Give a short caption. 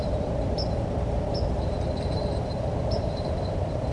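Crickets chirping in short, irregular runs of high chirps over a steady low rushing background.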